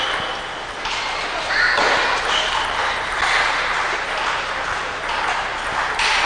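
Table tennis balls being struck with rackets and bouncing on the table in a rally, the repeated clicks of ball on rubber and table sounding over the haze of a large practice hall.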